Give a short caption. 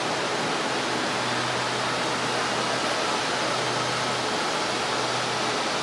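Steady blowing hum of trains standing at a station platform: the roof air-conditioning and onboard equipment of an electric train and air-conditioned coaches.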